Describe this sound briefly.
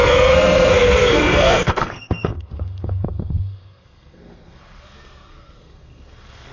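FPV quadcopter's brushless motors and propellers whining loudly, their pitch wavering.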